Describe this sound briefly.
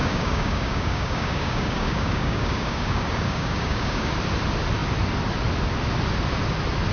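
Pacific Ocean surf breaking on a sandy beach, with foam washing up over the sand.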